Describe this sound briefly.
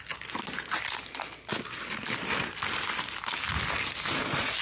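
Plastic shrink wrap crinkling and tearing as it is peeled off a DVD case, in irregular crackles and sharp ticks.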